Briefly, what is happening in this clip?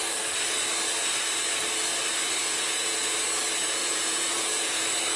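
Electric hand mixer running steadily, its beaters whipping eggs and sugar in a glass bowl for a sponge cake batter: an even motor whine over a whirring hiss.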